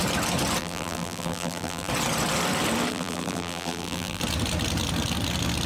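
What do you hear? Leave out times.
A drag-racing pickup truck's engine idling with a steady, choppy low rumble.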